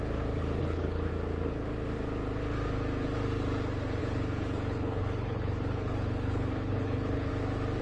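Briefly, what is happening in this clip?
Four-wheeler (ATV) engine running steadily at low speed on a rocky downhill trail.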